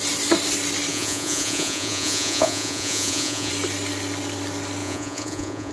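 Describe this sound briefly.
Wooden spatula stirring and scraping moong dal, potato and pointed gourd through a sizzling spice paste in a nonstick pan as they fry together.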